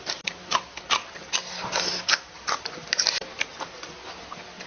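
Close-up chewing and mouth sounds: irregular wet clicks and smacks, several a second, of a person eating.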